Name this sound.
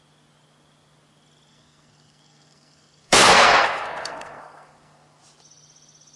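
gunshot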